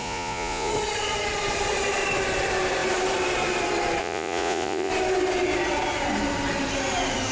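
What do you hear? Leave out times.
Musashino Line E209-series 900 subseries electric train, eight cars, pulling slowly into the platform, growing louder as it comes near. Its motor whine falls steadily in pitch as it brakes, over a steady rumble of wheels on rail.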